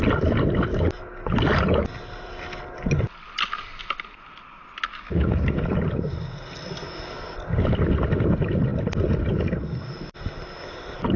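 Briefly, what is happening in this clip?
Scuba diver's regulator exhaust bubbles heard underwater.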